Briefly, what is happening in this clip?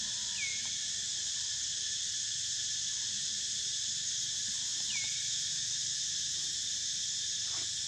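Steady chorus of insects in a constant high-pitched drone.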